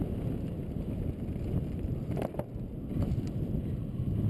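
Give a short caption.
Wind buffeting a helmet camera's microphone together with the rumble and rattle of a downhill mountain bike's tyres and frame over a rocky dirt trail at speed.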